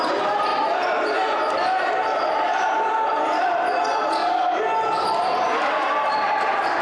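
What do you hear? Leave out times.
Many overlapping voices talking at once in a school gym, with basketballs bouncing on the hardwood floor.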